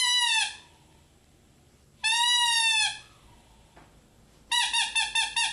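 Rubber squeaky toy squeezed: two separate long squeaks, each rising then falling slightly in pitch, then a quick run of about eight short squeaks near the end.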